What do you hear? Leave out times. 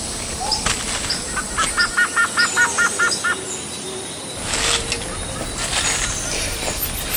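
Birds chirping.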